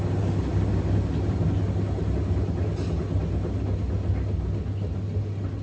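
Front-loading washing machine in its wash cycle: the drum turning with water and laundry inside, a steady low hum and rumble from the motor and drum with water swishing against the door glass.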